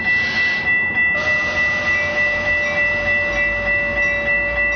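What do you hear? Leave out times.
Metra stainless-steel bilevel commuter coaches rolling past close by, their wheels clicking over the rail joints.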